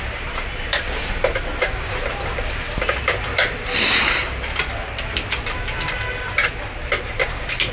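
Small, irregular clicks and taps of a screwdriver and wire ends working the screws of a photo beam sensor's screw terminal block, with one short rustling hiss about four seconds in.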